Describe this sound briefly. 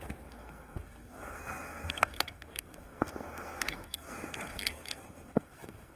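A hiker scrambling up rocky boulders: shoes scuffing and scraping on rock.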